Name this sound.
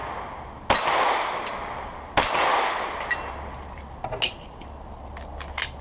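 pistol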